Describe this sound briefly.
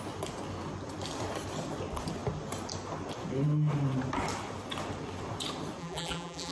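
People eating chatpate, the crunchy spiced puffed-rice snack, fast: quiet chewing and crunching with scattered light clicks and taps.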